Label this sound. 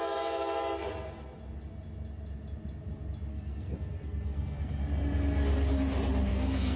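train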